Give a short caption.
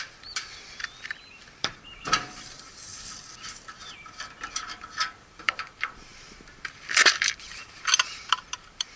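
Handling noise from hand tools and a tool bag at a metal air-conditioning cabinet: irregular clicks, rattles and scrapes, with a few short loud rasping bursts.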